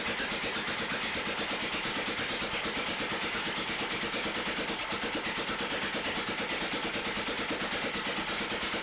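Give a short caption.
Honda GV400 single-cylinder vertical-shaft petrol engine running loud and steady with a rapid, even firing beat, on its test run after the stuck exhaust valve was relapped.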